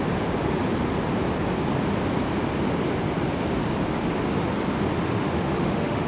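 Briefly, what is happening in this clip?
Barachukki Falls, a large multi-tiered waterfall on the Kaveri River running high with water, rushing loudly in a steady, even wash of noise.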